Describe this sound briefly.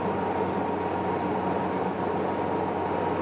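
Steady drone of a Saab 340B's twin turboprop engines and propellers, heard inside the cabin on the landing approach.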